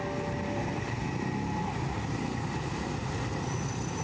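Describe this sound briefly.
Indonesian passenger train (KA 116 Ranggajati) running straight through the station at speed.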